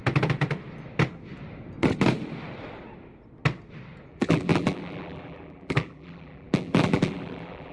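Fireworks bursting in irregular volleys of sharp bangs, several in quick succession, each volley trailing off in a fading hiss.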